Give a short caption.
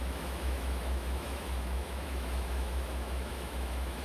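Wind buffeting the microphone in an uneven low rumble, over a steady rushing noise of water and a boat under way.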